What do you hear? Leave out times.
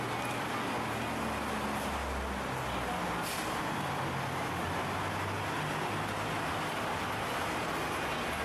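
Loud, steady traffic din from motor vehicles, with a low engine rumble that rises and falls.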